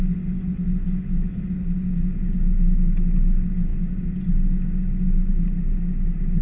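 A P38 Range Rover's engine and drivetrain running as it drives along a rough track, heard from inside the cabin as a steady low drone.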